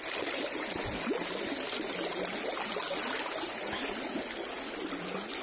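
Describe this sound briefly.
River water running and trickling over rocks, a steady rush with a few sharp clicks scattered through it.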